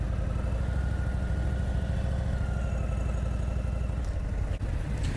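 Indian Thunderstroke 116 air-cooled V-twin of a Super Chief Limited motorcycle idling steadily with a lumpy, pulsing beat.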